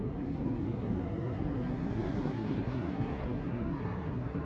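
Steady rushing of wind on the microphone, with the road noise of a small car driving away, swelling slightly about halfway through.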